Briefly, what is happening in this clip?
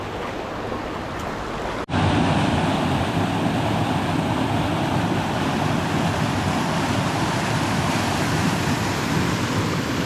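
Creek water rushing over rocks, a steady rush.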